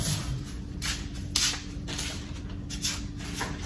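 Hands handling pantry food packages: a few brief, soft rustles and rubs over a faint steady hum.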